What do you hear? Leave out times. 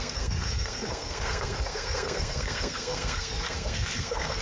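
Footsteps splashing as someone wades through a shallow rocky stream.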